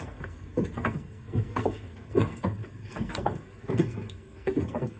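Footsteps climbing stone spiral stair steps: irregular thuds, about three a second.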